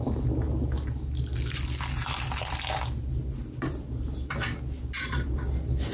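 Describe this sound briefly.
A metal ladle stirring amaranth greens in a stainless steel pot of simmering water, with liquid sloshing and a few sharp clinks of the ladle against the pot.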